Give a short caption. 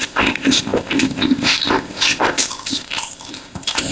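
Close-miked chewing and crunching of pizza crust, in runs of crisp crackles with a few short pauses between mouthfuls.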